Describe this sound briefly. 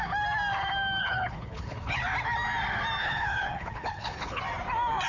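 Many roosters crowing one after another and over each other, call after call overlapping, over a steady low rumble.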